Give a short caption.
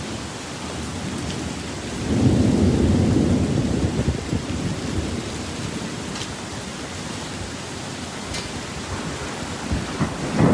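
Steady rain with rolling thunder.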